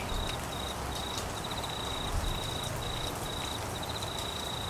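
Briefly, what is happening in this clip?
Steady rain falling.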